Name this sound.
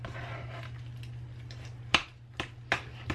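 utensil on pot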